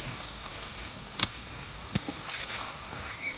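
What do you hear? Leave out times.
African elephant drinking in a shallow river: water sloshing and dripping as its trunk draws water and lifts it to the mouth, with a few sharp splashy clicks.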